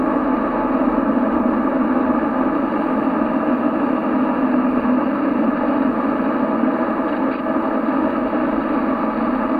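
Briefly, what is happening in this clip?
Lafayette LMS-40 AM/SSB CB radio's receiver putting out steady static through its speaker with no station on the channel, with faint steady tones in the hiss.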